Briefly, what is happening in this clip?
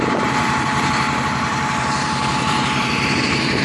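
The engine of a 1949 Bombardier snow bus runs steadily, with wind buffeting the microphone.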